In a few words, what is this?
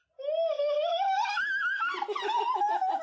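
child laughter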